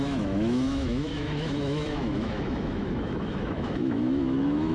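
Two-stroke enduro motorcycle engine revving up and down again and again, the pitch climbing and dropping in quick blips with a steadier stretch in the middle, as the throttle is worked over rough ground.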